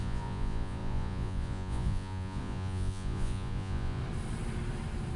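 Cabin noise inside an ALX400-bodied Volvo B7TL double-decker bus on the move: the steady low rumble of its 7.3-litre diesel engine mixed with road noise.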